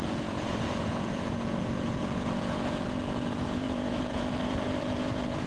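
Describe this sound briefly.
Kawasaki Ninja 400 parallel-twin engine at a steady highway cruise, heard from the rider's seat over a constant rush of wind noise.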